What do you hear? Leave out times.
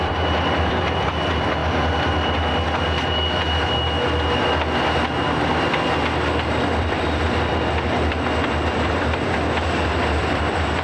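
A freight train led by several CSX diesel-electric locomotives passing close by, their engines and wheels making a steady, unbroken noise.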